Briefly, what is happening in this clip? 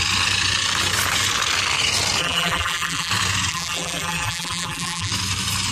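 Small battery-powered toy car running.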